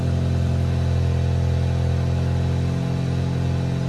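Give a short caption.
Volkswagen Passat 1.8 TSI turbocharged four-cylinder idling steadily just after a cold start, heard through an exhaust with the rear muffler deleted.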